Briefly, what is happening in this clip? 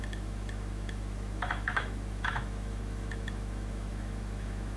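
Keystrokes on a computer keyboard as numbers are typed in.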